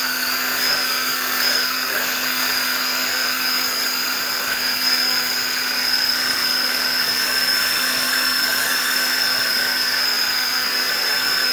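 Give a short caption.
Electric motor and propeller of an AXN foam RC plane whining steadily, heard through the plane's own onboard camera.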